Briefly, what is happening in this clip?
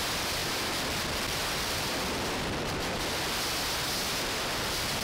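Loud, steady wind noise on the microphone of a motorcycle cruising at highway speed: an even hiss with no engine note standing out.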